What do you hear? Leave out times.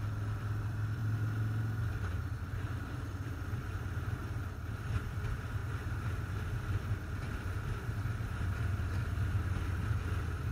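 Motorcycle engine running steadily while riding at cruising speed, with road and wind noise.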